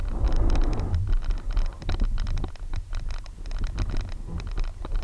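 Inflatable kayak moving down a shallow, stony stream, with water lapping against the low-mounted camera and hull: a dense run of small clicks and scratchy ticks over a steady low rumble.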